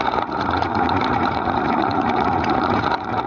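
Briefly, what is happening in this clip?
A vehicle's engine running steadily at an even speed while the vehicle moves, with no pauses or changes in pace.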